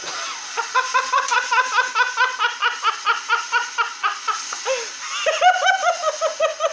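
Firework burning inside a CRT television set, giving out rapid whistling chirps, about four a second, that start about half a second in and keep going.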